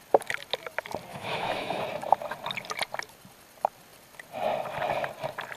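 Seawater slapping and sloshing against a waterproof action-camera housing bobbing at the surface: sharp slaps and knocks, with two longer washes of water about a second and a half and four and a half seconds in.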